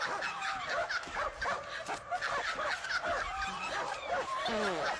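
Dog barking and yipping rapidly, the calls coming one after another without a break.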